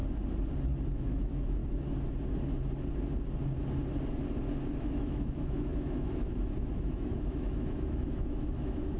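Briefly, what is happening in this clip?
Dodge Charger with its 3.5-litre V6 driving at road speed: steady tyre and road noise with a low engine hum that shifts slowly in pitch.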